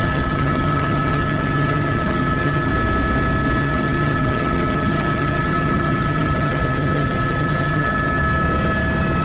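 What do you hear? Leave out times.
Helicopter engine and main rotor heard from inside the cabin on the approach to land: a steady, unbroken drone of rotor noise with a constant high whine over it.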